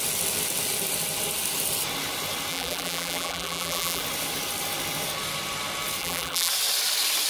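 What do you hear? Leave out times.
Power tools grinding a metal sword crossguard.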